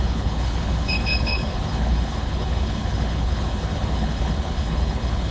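Three quick, short, high beeps about half a second in from an RC radio transmitter being switched on, over a steady low hum in the room.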